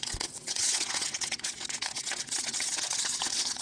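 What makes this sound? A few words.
card pack wrapper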